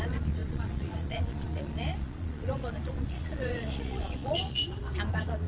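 A woman talking in Korean, over a steady low background rumble.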